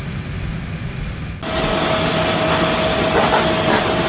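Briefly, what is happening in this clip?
Steady low rumble inside the cabin of a Boeing 737-900ER parked at the gate.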